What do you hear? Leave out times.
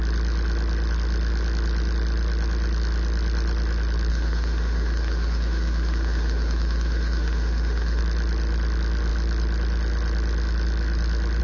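Kubota tractor's diesel engine running steadily at idle, a loud, unchanging deep hum.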